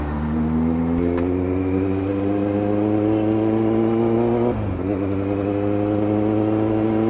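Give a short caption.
Kawasaki Z900's inline-four engine pulling hard under acceleration, its pitch climbing steadily.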